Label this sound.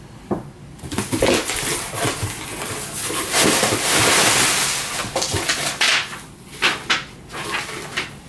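cardboard box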